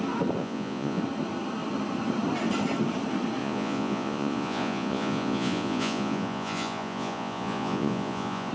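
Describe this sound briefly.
Steady mechanical din of a commercial kitchen, the hum of its exhaust fans and burners.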